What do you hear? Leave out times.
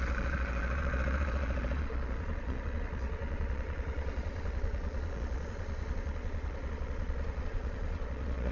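Honda Africa Twin CRF1100's 1084 cc parallel-twin engine running steadily at low speed as the motorcycle turns around and rides slowly along a dirt road.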